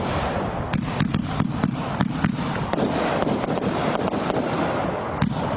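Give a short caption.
Absolute Fireworks Essential 49-shot barrage cake firing fast, a steady run of shell launches and bursts one after another.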